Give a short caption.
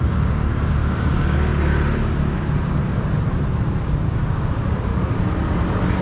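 Street traffic: a steady low engine rumble.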